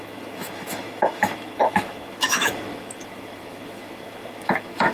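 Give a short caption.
Chef's knife chopping vegetables on a wooden cutting board. A few scattered cuts come first.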